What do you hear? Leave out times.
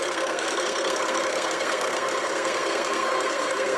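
Bench drill press running steadily under load, its chuck spinning a hot-melt glue stick pressed into a wooden board so that friction burns a hole. A constant mechanical hum with a steady whine and rattle throughout.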